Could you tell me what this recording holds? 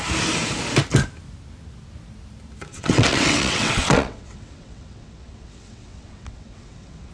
Sound effects > Objects / House appliances
Tallboy Dresser Open and Close
A tallboy wooden dresser is opened and closed in a bedroom.